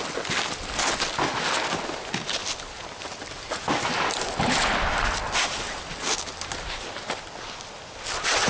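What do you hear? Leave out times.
Footsteps on gravel and scattered clicks and knocks of rifles and gear being handled as shooters take their positions, with indistinct voices in the background.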